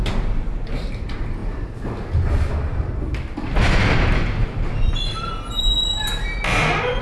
Brussels, Palais de Justice / Courthouse.